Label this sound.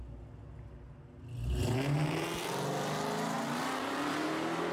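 car engine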